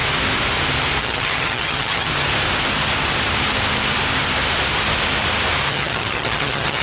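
Wall-mounted electric fan running, a steady rushing noise with a faint low hum.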